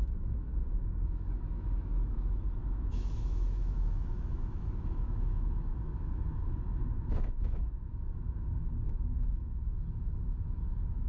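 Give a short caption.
City street traffic heard from a moving car: a steady low rumble of engines and road noise.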